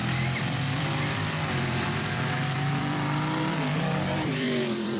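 Dirt drag race cars launching and accelerating hard at full throttle. Engine pitch climbs, then drops back and climbs again at each gear shift, about three times.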